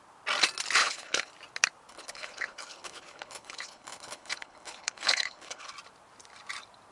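Leather work boots stomping on the plastic and metal pieces of a model Ferrari toy car on asphalt: one sharp crack at the start, then crunching and crackling as the pieces are ground underfoot, thinning out about six seconds in.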